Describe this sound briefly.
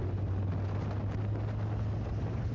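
Motorcycle engine running under way, with wind buffeting the microphone.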